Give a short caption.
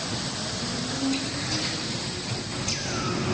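Rotary die-cutting machine with an automatic labeler running steadily: a constant mechanical hiss with a faint high whine and scattered sharp clicks.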